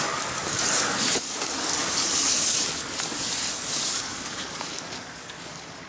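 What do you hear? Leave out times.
Dry reeds and brush rustling and crackling as someone pushes through a thicket, with repeated swishes and small snaps of stems brushing past.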